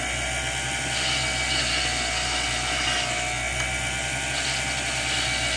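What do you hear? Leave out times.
Jeweler's lathe running steadily.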